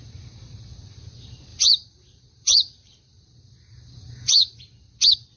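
Sunbird giving four short, sharp, high-pitched chirps: two about a second apart, a pause, then two more.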